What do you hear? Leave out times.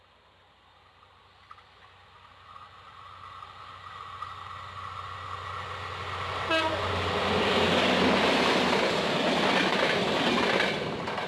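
Diesel locomotive hauling passenger coaches approaches and passes close by, growing steadily louder, with a steady high whine as it nears. It is loudest as it goes past.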